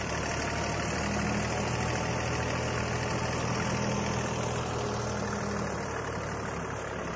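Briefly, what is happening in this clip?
Deutz-Fahr Agrolux 50 tractor's diesel engine running at full throttle under load, driving a Shaktiman rotavator through the PTO in first low gear.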